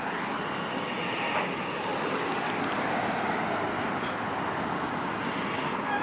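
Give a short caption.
Steady rushing noise of road traffic passing on the highway bridge.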